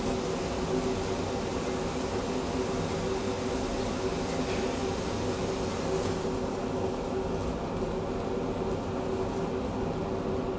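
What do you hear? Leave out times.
A steady fan-like hum throughout. Over it, a molybdenum oxide thermite mix with aluminium and magnesium powder burns in a crucible.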